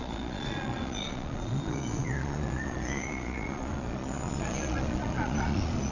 Laguna de Términos, Lomas de la Trinidad, León, Gto., Mexico - In front of the Tortilleria Sagrado Corazon de Jesus in Lomas de la Trinidad.
I made this recording on October 11th, 2021, at 14:22 p.m.
I used a Tascam DR-05X with its built-in microphones and a Tascam WS-11 windshield.
Original Recording:
Type: Stereo
Frente a la Tortillería Sagrado Corazón de Jesús en Lomas de la Trinidad.
Esta grabación la hice el 11 de octubre de 2021 a las 14:22 horas.
Usé un Tascam DR-05X con sus micrófonos incorporados y un parabrisas Tascam WS-11.
Guanajuato, México, 11 October 2021